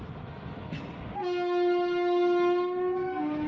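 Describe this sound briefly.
Indian Railways locomotive air horn.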